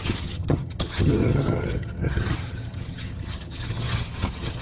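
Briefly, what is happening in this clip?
Thin plastic bag crinkling and rustling as it is handled and pulled off a tablet, with a few sharp clicks.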